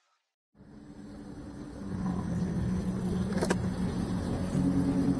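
A motor scooter's engine running at low speed in dense traffic, with other motorbikes and cars around it. The sound comes in about half a second in, after a brief silence. There is a single sharp click a little past the middle.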